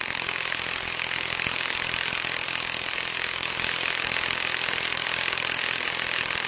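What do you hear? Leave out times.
Cordless 1/2-inch impact wrench, a Makita-battery clone, hammering steadily as it drives a 3/8-inch by 12-inch lag bolt into a fallen tree trunk.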